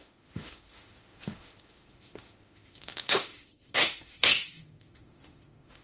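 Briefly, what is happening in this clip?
Hook-type strut spring compressors being handled and fitted onto a strut's coil spring: a scattered series of sharp metal clicks and clinks.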